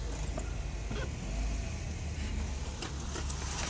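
Jeep Wrangler's engine running with a steady low rumble as it crawls along an off-road trail, with scattered knocks and clicks that grow more frequent near the end.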